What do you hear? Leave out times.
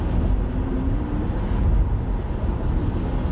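Steady road and tyre noise inside a moving car, with a faint engine drone that drifts slightly up and down in pitch.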